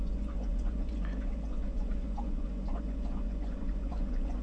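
Steady low hum and hiss of room tone inside a camper van, with faint, irregular small ticks scattered through it.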